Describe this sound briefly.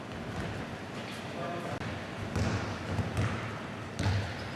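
A basketball bouncing and thudding on a wooden gym floor in an echoing hall, with irregular knocks through a game of play.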